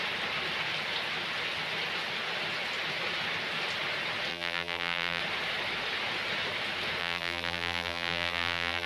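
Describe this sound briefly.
Heavy rain pouring steadily onto wet ground and standing water, a dense, even hiss.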